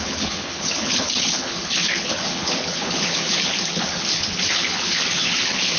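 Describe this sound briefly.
A steady spray of running water splashing onto small plastic toy figures and a hard wet surface, a continuous hiss peppered with small splashes.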